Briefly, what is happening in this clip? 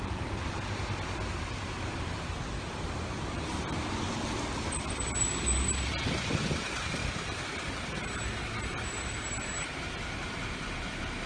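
Diesel engines of city buses running as they pull around a station bus terminal: a steady low rumble.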